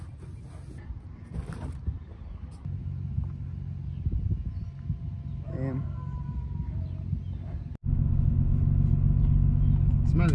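Turbocharged BMW E30's engine heard from outside as the car drives along. It cuts off suddenly, and the engine comes back louder, idling, as heard from inside the cabin.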